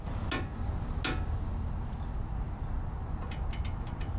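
Torque wrench on a ball joint castle nut clicking sharply twice, about half a second in and again under a second later, as it reaches the set 105 ft-lb; a few faint light ticks follow near the end, over a steady low rumble.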